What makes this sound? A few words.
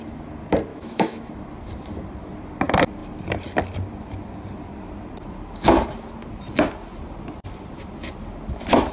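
knife chopping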